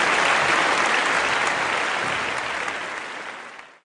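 Audience applauding, a dense steady clapping that fades over the last second and stops dead about four seconds in.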